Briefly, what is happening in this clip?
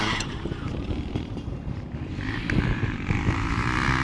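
Motorcycle engine revving hard, its pitch climbing and dropping again several times as the throttle is worked, over a constant low rumble.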